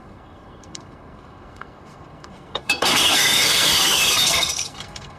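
Glass bottles tipped from a plastic crate into a glass-recycling bin: a loud crash of glass on glass lasting just under two seconds, starting about two and a half seconds in, then a few scattered clinks as the pieces settle.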